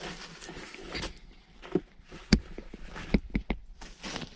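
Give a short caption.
Scuffs and taps of a climber's hands and climbing shoes on the rock as she moves up a steep boulder face.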